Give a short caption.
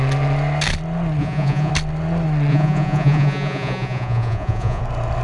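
Open-wheel formula race car's engine, heard onboard, revving up and down repeatedly as the car is driven hard, its pitch climbing under acceleration and dropping sharply several times as the throttle is lifted. A steady hiss of tyre spray off the wet surface runs underneath.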